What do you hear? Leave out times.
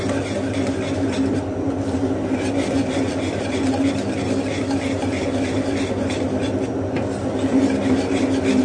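Wire whisk stirring a thick white sauce of milk, flour and cheese in a metal saucepan, its wires scraping and clicking against the pan.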